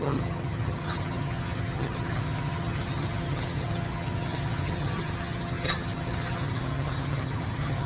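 Food sizzling in a cast iron skillet on a camp stove, over a steady low hum, while a fork turns it; a light click about six seconds in.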